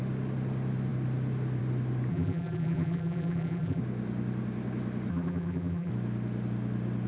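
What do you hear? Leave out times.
Toyota FJ Cruiser's 4.0-litre V6 cold-started: after a single knock.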